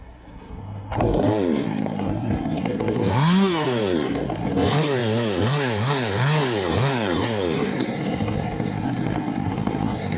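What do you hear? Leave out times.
Chainsaw revving up and dropping back over and over after a brief lull, with a few longer stretches held at full speed while it cuts into pine wood.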